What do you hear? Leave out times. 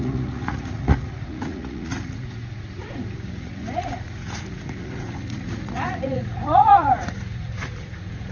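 Shovel digging into mulch and soil.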